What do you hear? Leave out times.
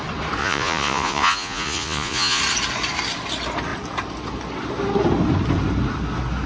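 Tractor engine running steadily, with a low even hum.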